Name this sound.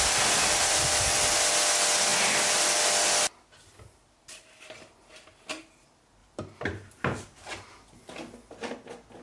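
pressure washer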